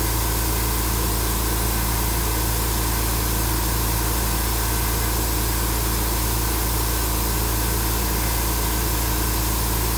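Steady low hum over an even hiss from running shop machinery, holding level without change.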